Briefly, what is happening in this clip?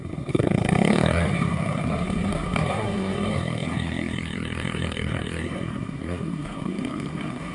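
Sport quad (ATV) engine running under way, its pitch rising and falling as the throttle is worked. Other riders' engines may also be in the mix.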